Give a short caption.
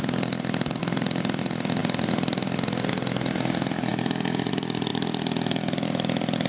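DLE-20 single-cylinder two-stroke petrol engine with its standard muffler, idling steadily in a model plane with the propeller turning.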